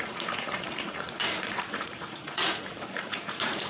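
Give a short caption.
Coconut-milk curry bubbling at a simmer in a metal wok, stirred with a metal ladle that now and then knocks and scrapes against the pan.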